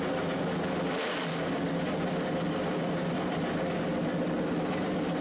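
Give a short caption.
NASCAR Cup race car's pushrod V8 idling loudly and steadily just after a cold start.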